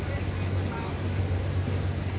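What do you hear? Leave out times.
Street ambience: a steady low hum of road traffic, with snatches of passers-by's voices in the background.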